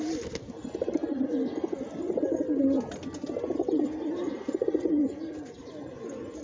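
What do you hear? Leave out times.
Several domestic high-flying pigeons cooing continuously in overlapping low, warbling coos, broken by three brief silent gaps.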